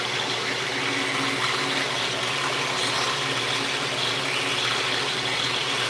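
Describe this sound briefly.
Table saw running steadily.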